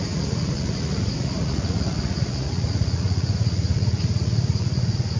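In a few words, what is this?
rumble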